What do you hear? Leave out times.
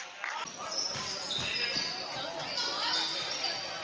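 Basketball game in a gymnasium: a ball bouncing on the hardwood court amid steady shouting and chatter from players and spectators, echoing in the large hall.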